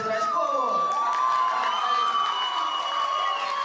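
A crowd of guests cheering, with several voices holding long high-pitched shouts over one another.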